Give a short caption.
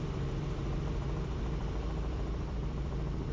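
Helicopter engine and rotor running steadily in flight: a constant, loud, low drone that does not change.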